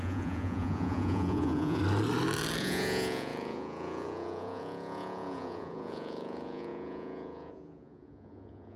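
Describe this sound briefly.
Chevy Silverado's 6.2-litre V8 through long-tube headers, high-flow cats and a Borla ATAK dual exhaust. The truck pulls away and accelerates hard.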